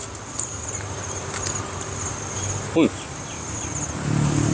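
Insects chirping steadily in high, pulsing trills. About two and a half seconds in, a brief falling vocal sound from the man eating, and low chewing sounds from the eating toward the end.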